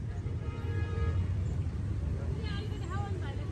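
Street traffic rumbling steadily, with a vehicle horn sounding for about a second near the start. A voice talks briefly near the end.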